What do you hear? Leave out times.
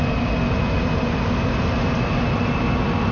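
John Deere S680 combine running, heard from inside its cab: a steady loud mechanical drone with a steady high whine on top.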